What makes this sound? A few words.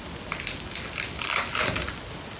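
plastic wrapping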